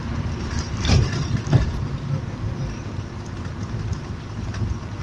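Road and engine noise inside a moving car: a steady low rumble, with two louder thumps about a second in.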